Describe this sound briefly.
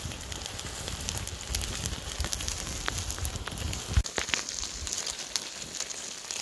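Wood fire crackling with many small sharp ticks, and chicken fajita filling sizzling inside halved pineapples roasting in the embers.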